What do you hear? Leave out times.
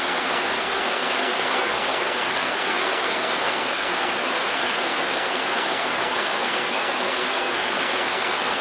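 A waterfall's steady rush of falling water, even and hissy, with little deep rumble.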